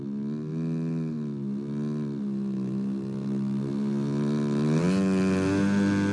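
Radio-controlled model airplane's engine running steadily as the plane comes in low, its pitch wavering slightly; near the end the note steps up sharply and runs louder.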